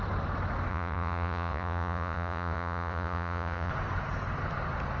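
Steady low drone of an idling engine, even throughout, under a broad steady hiss.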